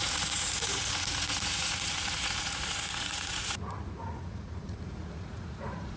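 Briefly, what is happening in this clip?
Sizzling and hissing on a hot grill, with small pops.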